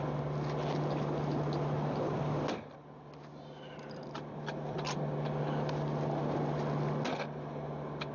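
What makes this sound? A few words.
shotgun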